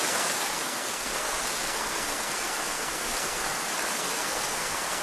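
Small rocky mountain creek rushing steadily over stones through shallow riffles.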